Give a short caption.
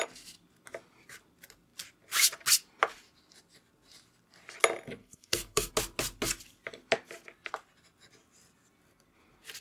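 Hands working with paper and bookbinding materials.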